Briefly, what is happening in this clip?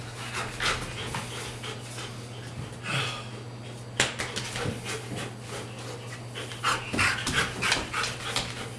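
Large shaggy dog panting hard in short irregular breaths while play-wrestling, with scuffling of paws and bodies on a dog bed and wooden floor.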